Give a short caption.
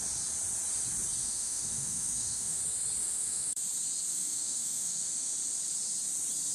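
A steady, high-pitched buzzing chorus of summer cicadas.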